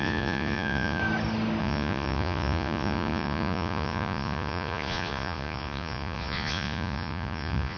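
Insects chirping in a steady rapid pulse over a hiss of open-air noise. In the first few seconds a few held low tones and a high whistle that slides down sound over it.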